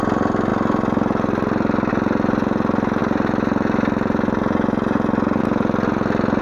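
Walk-behind rotary tiller's small air-cooled petrol engine running steadily under load as its tines churn the soil between crop rows.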